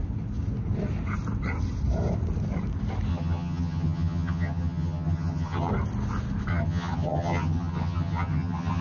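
Dogs at rough play, giving many short vocal sounds, busiest from about five seconds in, with one loud sound near the end.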